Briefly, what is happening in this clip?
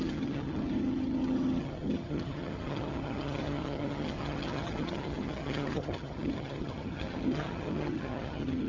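Beta 300RR two-stroke single-cylinder dirt bike engine being ridden, revving up and down as the throttle is worked, and falling off briefly several times when the throttle is closed.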